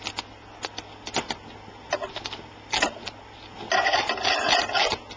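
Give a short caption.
Scattered light clicks and taps from hands handling an LCD panel and its metal frame.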